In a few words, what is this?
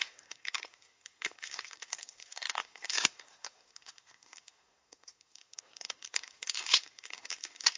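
foil wrapper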